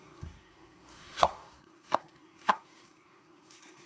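A kitchen knife slicing a ripe cantaloupe into wedges on a wooden cutting board: a soft thump, then three sharp knocks of the blade meeting the board, the first of them the loudest.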